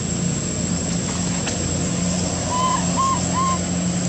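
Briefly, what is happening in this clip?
Outdoor ambience with a steady low hum and a thin steady high whine. Over it come short arched animal calls.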